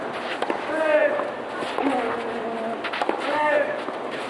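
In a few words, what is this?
tennis rally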